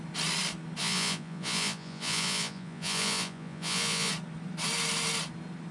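A small electric motor whirring in short repeated bursts, about one a second, each a little longer than the last, with a faint whine in the later bursts.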